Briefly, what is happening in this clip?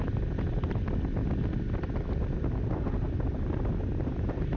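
Barton Volcano 50cc moped's small engine running steadily while riding, heard from on board under heavy wind rush on the microphone, which is the loudest part.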